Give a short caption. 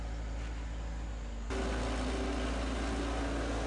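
Diesel engines of a Cat hydraulic excavator and a dump truck running steadily during digging and loading.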